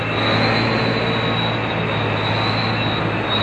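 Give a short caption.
Heavy diesel engines of a crawler bulldozer and a log-laden Mercedes-Benz 3836 timber truck working hard under load, their drone shifting in level now and then.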